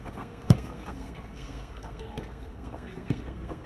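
A football kicked on artificial turf: a sharp thud of the ball about a second in, and a second, lighter kick near the end, with players' voices faint in the background.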